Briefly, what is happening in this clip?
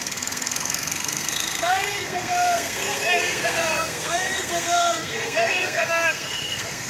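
Loud, high-pitched raised voices shouting in bursts over steady street traffic noise.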